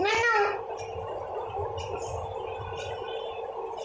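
A single spoken word, then the steady hum of an electric blower heater running.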